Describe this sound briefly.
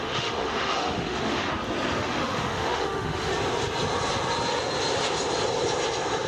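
Airbus A319 airliner on landing approach, its twin turbofan engines running with a loud, steady rumble and whine as it passes low.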